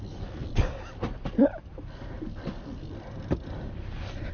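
Steady background noise on an open fishing boat, broken by a few sharp knocks, the loudest about a second in, and a short strained vocal sound about one and a half seconds in.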